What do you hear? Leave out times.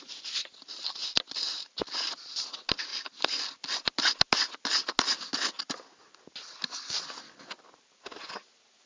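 Handling noise on a camera: irregular clicks, knocks and rustling against the microphone, with no engine running.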